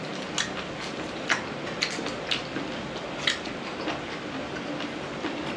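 Close-up chewing of crunchy blanched baby octopus, with sharp crunching clicks about once a second over a steady hiss.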